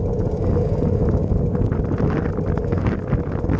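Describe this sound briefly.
Wind buffeting the microphone of a camera on a moving road bike, in gusts over a steady low rumble of tyres on the road.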